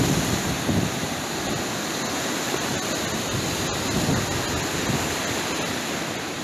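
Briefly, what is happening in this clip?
Surf breaking and washing over a stony, pebbly shore: a continuous rush that swells and eases as the waves come in, with wind buffeting the microphone.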